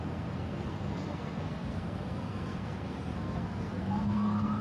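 Steady road traffic noise from vehicles crossing a bridge. About four seconds in, a siren starts up, rising in pitch and then holding.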